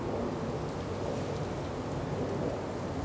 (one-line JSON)
{"title": "Binckhorst, L' Aia, Paesi Bassi - Wind in the conifers", "date": "2013-03-25 13:45:00", "description": "Wind in the conifer needles and some traffic in the background. Recorded with Zoom H2n in mid/side mode.", "latitude": "52.07", "longitude": "4.34", "altitude": "2", "timezone": "Europe/Amsterdam"}